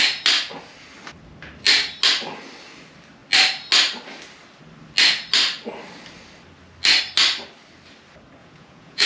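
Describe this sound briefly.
Snap-on click-type torque wrench clicking as it reaches 80 ft-lb on LS1 cylinder head bolts, the final torque pass.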